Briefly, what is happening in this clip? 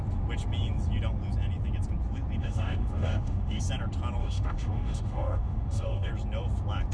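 Low, steady engine and tyre rumble inside the cabin of a 2020 Chevrolet Corvette Stingray C8 cruising in its comfort mode on a bumpy road.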